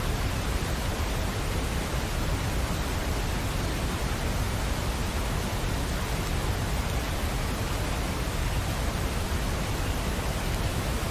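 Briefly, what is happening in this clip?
Steady heavy rain: an even, unbroken hiss with no separate drops standing out and no thunder.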